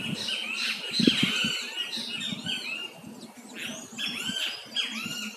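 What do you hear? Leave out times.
Small birds chirping in quick, repeated arching notes, many overlapping.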